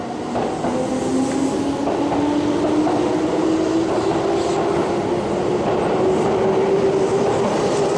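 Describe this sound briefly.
Keihan electric commuter train pulling out and accelerating along the platform.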